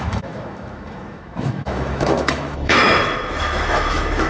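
A few scattered knocks, then about three seconds in a skateboard deck slams onto a metal stair handrail and slides down it in a boardslide. The slide is a grinding scrape with a metallic ring.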